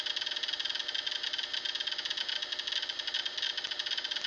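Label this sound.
noise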